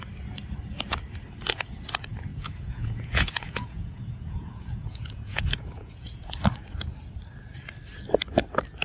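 A macaque chewing food close to the microphone: irregular crunching and clicking bites, over a low rumble.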